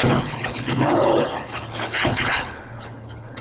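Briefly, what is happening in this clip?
Expanded polystyrene foam packing being handled and pulled apart, squeaking and rubbing.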